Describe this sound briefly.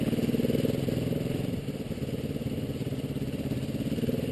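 Road-legal trail motorcycle engine ticking over at idle.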